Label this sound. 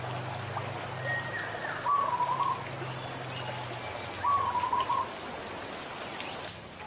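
zebra dove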